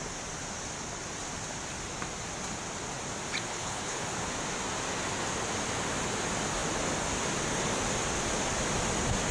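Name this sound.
waterfall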